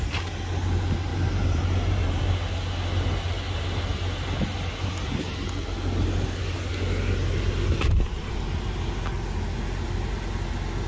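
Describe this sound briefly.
Steady low rumble of the truck's Duramax diesel idling.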